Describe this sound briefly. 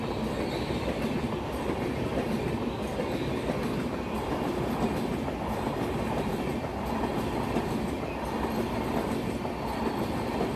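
Rake of LHB passenger coaches passing close by at speed: a loud, steady rolling rumble of steel wheels on the rails with a clickety-clack from the rail joints.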